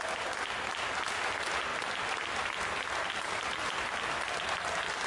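Crowd applauding steadily: a dense, even clatter of many hands clapping, with a voice cheering briefly at the very start.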